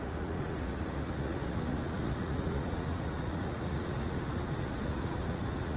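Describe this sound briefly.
Steady city ambience: an even rush of noise, such as distant traffic and building ventilation, with no distinct events standing out.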